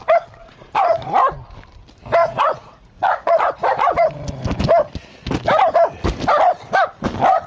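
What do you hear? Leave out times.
Shetland sheepdog barking excitedly.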